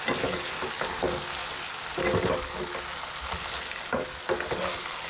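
Chicken pieces frying and sizzling in oil with freshly added ground spices in a non-stick kadai, stirred with a wooden spatula. Irregular scrapes and knocks of the spatula stand out over a steady frying hiss.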